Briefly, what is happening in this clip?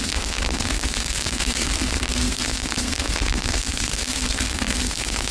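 Crackling static: a steady hiss and low hum with many irregular sharp clicks and pops.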